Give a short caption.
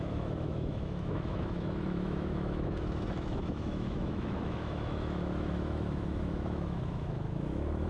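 ATV engine running steadily under way, its pitch holding nearly constant with small rises and dips.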